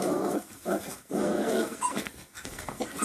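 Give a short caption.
Several puppies chewing and tearing at raw meat.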